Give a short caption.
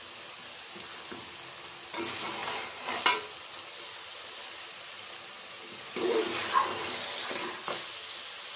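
A steel spoon stirring and scraping potatoes and fenugreek leaves in an aluminium pot, in three bouts with clinks against the pot's side, over a steady sizzle of the curry frying on raised heat to cook off the last of its water.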